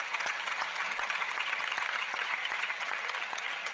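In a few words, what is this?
applause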